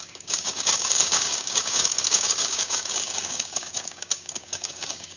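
Plastic bag of spring mix salad crinkling as handfuls of leaves are pulled out of it into a bowl: a dense run of crackles that starts about half a second in and thins out near the end.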